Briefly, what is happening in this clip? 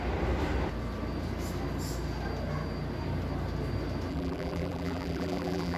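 São Paulo Metro train heard from inside the car as it slows into a station.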